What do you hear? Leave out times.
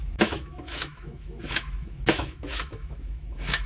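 Homemade 3D-printed Caliburn spring-plunger foam blaster in its Rival-ball setup, being primed and fired repeatedly: a run of about a dozen sharp clacks and pops. Fitted with the weakest spring, it shoots softly.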